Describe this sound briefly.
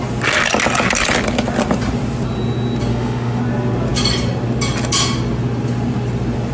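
Iced drinks being made in tall glasses: ice cubes clinking as a drink is stirred, and liquid poured over ice.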